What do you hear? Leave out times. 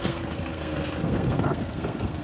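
Farm tractor's diesel engine running steadily under load as it pulls a tine cultivator through the soil.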